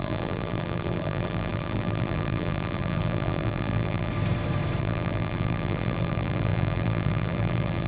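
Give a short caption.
Mini cold oil press (screw expeller) running steadily: a continuous machine hum with a constant high whine.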